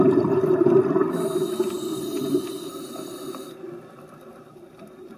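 Scuba diver's breathing through a regulator, heard on the underwater camera: a loud bubbling rush of exhaled air, with a hiss of air through the regulator from about a second in. Both fade out by about three and a half seconds in.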